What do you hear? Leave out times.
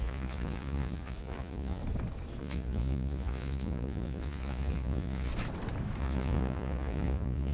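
Wind rushing over the microphone on a fast downhill mountain-bike run: a steady, loud low rumble. Many small clicks and knocks run through it, the rattle of the bike over rough ground.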